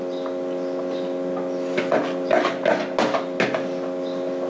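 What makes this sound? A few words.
kitchenware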